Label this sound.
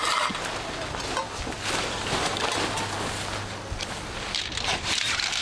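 tent fabric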